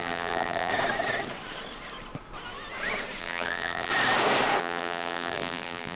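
Brushless electric motor of a Traxxas X-Maxx RC monster truck whining under throttle, with the hiss of its tyres on wet sand. It happens twice: each time the whine rises quickly, then holds steady at speed for about two seconds, with a quieter gap between.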